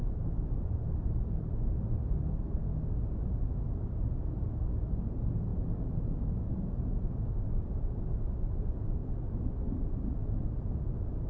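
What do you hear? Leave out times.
Steady deep rumbling noise, a dark ambient sound bed.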